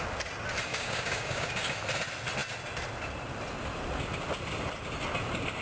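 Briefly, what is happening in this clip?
Intermodal container train, double-stack well cars, rolling steadily past close by. The wheels clatter and click over the track without a break.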